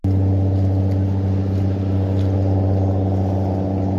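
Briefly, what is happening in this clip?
Engines of express passenger riverboats running at speed as the boats pass: a steady low drone holding a few fixed pitches.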